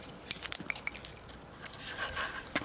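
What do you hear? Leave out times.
Irregular scraping, rustling and sharp clicks of firework rockets being handled in a launch stand, with no steady sound between them.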